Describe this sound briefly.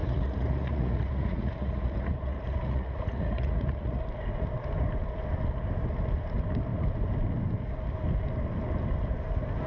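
Wind rushing over the microphone of a camera mounted on a moving bicycle, a steady low buffeting with a constant hum underneath.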